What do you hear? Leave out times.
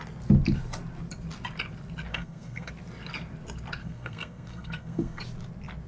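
Close-up chewing of a mouthful of fried rice, with many small wet mouth clicks and smacks.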